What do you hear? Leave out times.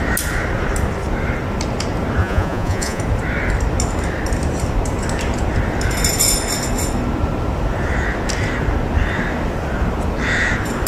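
Crows cawing faintly over and over, with a few light clicks and clinks of gear being handled.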